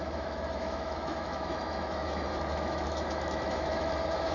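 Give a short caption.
Rake of Mark 4 coaches led by a driving van trailer rolling past at low speed, wheels clicking over rail joints and pointwork.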